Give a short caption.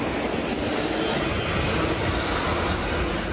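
City-street traffic noise: a steady, loud, low rumble from a double-decker bus and other road traffic close by.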